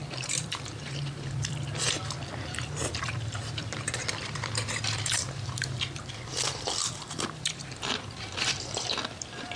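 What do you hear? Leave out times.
Close-up eating sounds: curry noodle soup slurped and sipped, with chewing and many small sharp clicks, over a steady low hum.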